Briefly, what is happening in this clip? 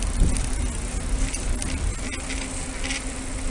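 Wind rumbling on the microphone of a camera riding on a bicycle, with road noise and scattered clicks and rattles from the bike.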